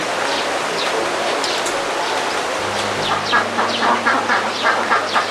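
A quick run of short, high animal calls, sparse at first and then coming about four a second from a little past halfway, over a low steady hum.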